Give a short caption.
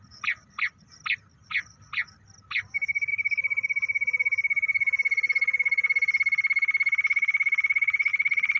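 Recorded bush quail call played back through a speaker as a hunting lure: a run of about eight short, sharp notes.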